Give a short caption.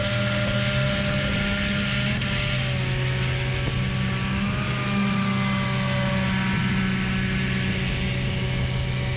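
Powerboat engines running at speed, holding a steady pitch with small rises and dips, over the rush of water and spray from the hulls.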